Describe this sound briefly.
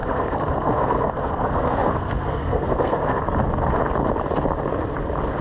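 Bicycle riding over a dirt trail: steady rumble of tyres on the ground and wind buffeting the microphone, with occasional clicks and knocks from the bike over rough spots.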